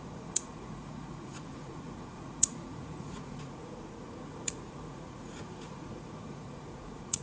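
Small metal magnet balls snapping together as clusters are joined: four sharp clicks, about two seconds apart.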